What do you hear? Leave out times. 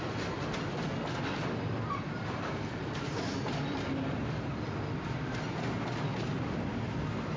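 Double-stack intermodal container train rolling past at speed: steel wheels on the rails and the loaded well cars give a loud, continuous rumble broken by steady clatter from the wheels crossing rail joints.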